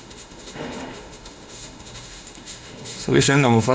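Ballpoint pen writing on a sheet of paper: faint scratching strokes as a word is written and underlined. A man's voice starts speaking near the end.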